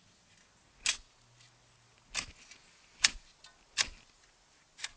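Narrow steel spade chopping down into soil, about six sharp strikes roughly a second apart at an uneven pace.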